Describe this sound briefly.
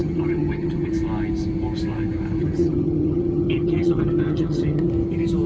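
Airbus A330-300 passenger cabin drone with a steady whine over a low rumble.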